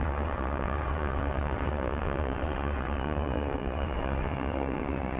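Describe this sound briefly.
Boeing C-17 Globemaster III's four turbofan jet engines running loud and steady as the aircraft moves along the ground.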